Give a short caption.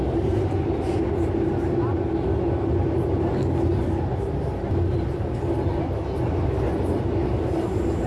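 RER A commuter train running, heard from inside the carriage: a continuous rumble of the moving train with a steady low hum.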